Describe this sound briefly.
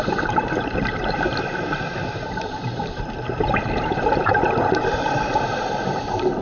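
Underwater sound of a scuba diver breathing.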